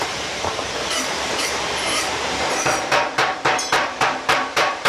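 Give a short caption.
Steady noisy hiss with irregular hammer knocks on hot steel.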